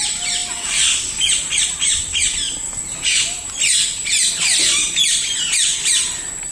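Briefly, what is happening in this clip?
A flock of green parakeets calling: many short, shrill squawks, overlapping and nearly continuous.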